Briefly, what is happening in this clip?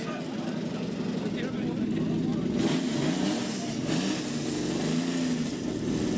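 A car's engine running with a steady note and several brief revs that rise and fall, over a crowd's chatter.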